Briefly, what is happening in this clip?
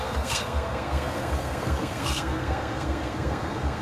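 Steady low street rumble.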